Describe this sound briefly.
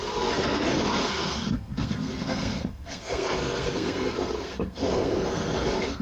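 Wood glue squeezed from a plastic bottle along the edge of a door panel, a noisy hissing stream in several long runs with short breaks. Light knocks and clicks of wood and tools come before and after it.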